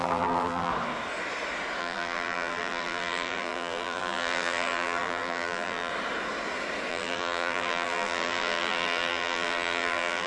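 Aircraft engine noise: a steady rushing sound that rises sharply at the start and whose tone slowly sweeps up and down.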